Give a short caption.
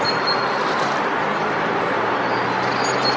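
Small birds chirping repeatedly over a steady outdoor rush.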